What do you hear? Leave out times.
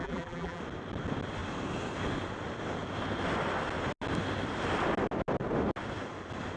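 Wind rushing over an action camera's microphone during a fast ski descent, mixed with the hiss of skis sliding over groomed snow. The noise is steady, with several brief dropouts.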